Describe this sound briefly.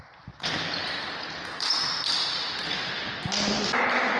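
Table tennis play: a celluloid ping-pong ball clicking off paddles and the table in a run of sharp hits, each ringing on in a reverberant hall, with brief high squeaks among them.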